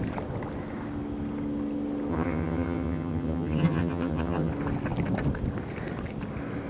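A boat motor humming steadily over wind and water noise. About halfway through there is a sharp click, then a quick run of clicks and rattles as a hooked fish is swung out of the water.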